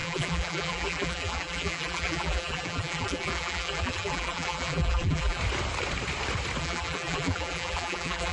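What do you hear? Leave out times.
Two vertical jet fountains spraying water that falls back and splashes into a pool: a steady, even patter of falling water.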